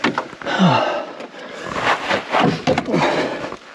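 A person breathing hard with sighs and gasps after a steep climb, with a few sharp clicks and knocks.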